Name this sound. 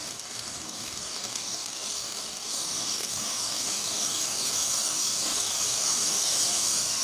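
firework fountain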